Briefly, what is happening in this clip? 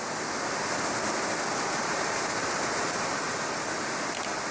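Ocean surf washing in.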